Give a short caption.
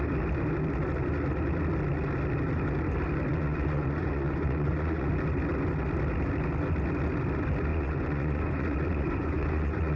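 Steady, loud rush of wind and road noise on the microphone of an action camera riding on a road bike at about 20 to 30 km/h.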